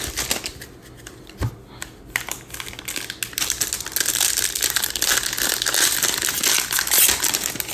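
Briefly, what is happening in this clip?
Wrappers of Panini Mosaic baseball hobby card packs being crinkled and torn open, coming in bursts with a few short pauses.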